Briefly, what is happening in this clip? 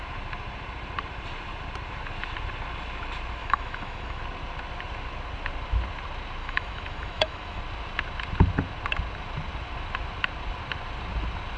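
Motorcycle on the move: steady wind and road noise on the microphone.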